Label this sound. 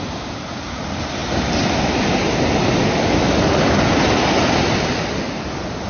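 ocean waves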